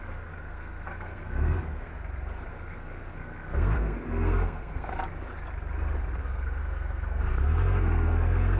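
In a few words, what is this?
vehicle engine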